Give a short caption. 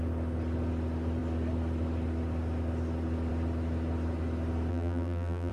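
Ultraflight Samba XXL light aircraft's piston engine and propeller running at a steady cruise power, heard as a loud, even drone from inside the cockpit.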